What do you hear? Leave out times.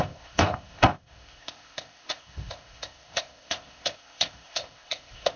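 A hammer driving nails into wooden boards.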